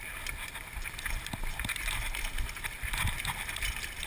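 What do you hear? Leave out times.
Downhill mountain bike being ridden over a rough trail, heard close up from a chest-mounted camera: a steady rumble from the tyres and frame over dirt and rocks, with many short clicks and knocks as the bike rattles over bumps.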